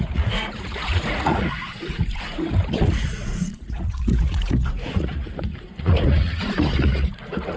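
Small boat on the water: wind and water noise with irregular knocks and thumps against the hull.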